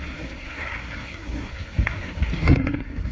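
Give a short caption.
Wind buffeting a deck-mounted camera's microphone over water rushing and slapping against a small sailing dinghy's hull as it sails through chop, with irregular knocks.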